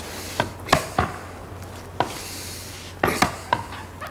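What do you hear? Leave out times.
An axe chopping into a tree trunk.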